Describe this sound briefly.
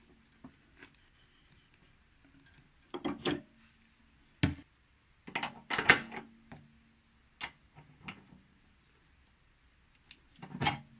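Scattered metal clicks and clinks as a square brass bar is fitted into an ER collet chuck and the collet nut is tightened with a C-spanner, with louder bursts of clatter a few times.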